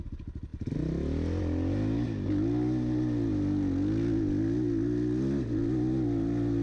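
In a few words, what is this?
motorcycle engine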